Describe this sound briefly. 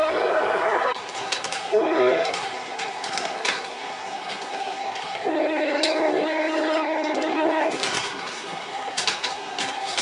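Commuter train's multi-note air horn sounding about six blasts.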